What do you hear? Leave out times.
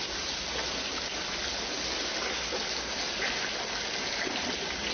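Steady rushing of a fast-flowing stream through a narrow rock gorge, running high after rain, with water dripping from the rock walls.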